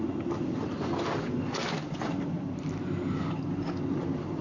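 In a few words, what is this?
footsteps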